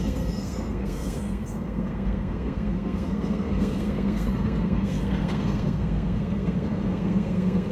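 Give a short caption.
A freight train's intermodal well cars rolling steadily past a grade crossing, a continuous low rumble of wheels on rail, heard from inside a car.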